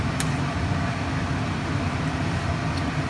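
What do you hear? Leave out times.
Red-pork gravy boiling in a stainless saucepan, a steady low rumble.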